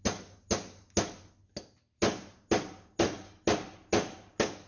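Mallet blows on the end of a CV shaft, about two a second, driving the shaft's inner splined joint into the differential to seat it.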